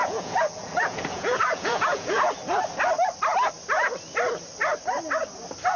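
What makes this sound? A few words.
dog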